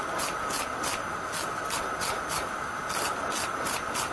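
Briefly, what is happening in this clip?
Steel wire hand brush scrubbing the threads of a small metal screw.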